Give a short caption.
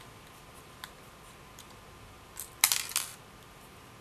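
Scattered small metallic clicks and taps of a screwdriver and small screws as the side screws come out of a laptop hard drive's metal caddy.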